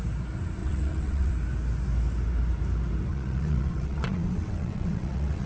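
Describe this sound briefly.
A vehicle engine running steadily with a low rumble.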